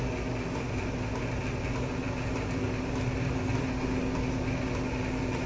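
A steady low hum with a faint even hiss: room background noise, with no distinct knocks or clinks.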